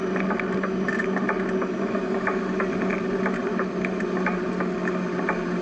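Bicycle riding along a paved path: a steady hum of tyres and motion, with frequent small clicks and rattles.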